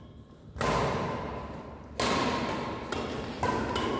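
Badminton rackets striking a shuttlecock in a rally, each hit echoing in a large hall. Two loud hits come about a second and a half apart, then a run of quicker, lighter hits.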